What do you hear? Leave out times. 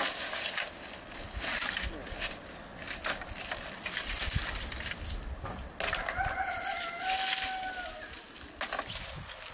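Dry brushwood branches crackling, snapping and scraping in irregular bursts as sticks are pulled from a pile of firewood.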